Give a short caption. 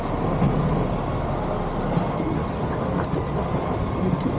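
Truck's diesel engine running steadily at low speed, heard from inside the cab, as the lorry is manoeuvred.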